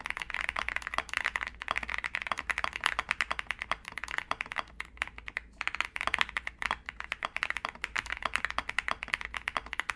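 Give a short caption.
Fast, continuous typing on an OwLabs Jelly Epoch mechanical keyboard fitted with lubed Holy Boba switches, a polycarbonate plate, full foam and MT3 PBT keycaps.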